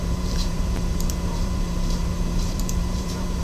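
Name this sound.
computer mouse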